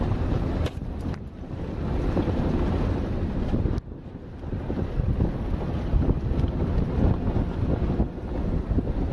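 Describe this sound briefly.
Wind buffeting the microphone from a moving vehicle, over the low rumble of the vehicle driving along a rough dirt track. The gusts rise and fall unevenly.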